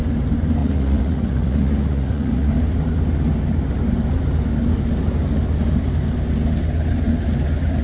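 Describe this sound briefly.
A bass boat's 90-horsepower outboard motor running steadily with the boat underway, an even low drone with no breaks.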